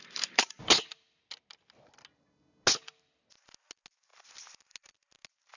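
Pneumatic framing nailer firing nails into wooden floor joists: a series of sharp shots, the loudest about a second in and again near three seconds, with lighter clicks of the tool and the timber between them.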